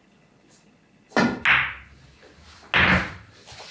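Fury pool cue striking the cue ball, and a moment later a sharp click as the cue ball hits an object ball. About a second and a half later comes another loud knock of billiard balls, then a few faint knocks.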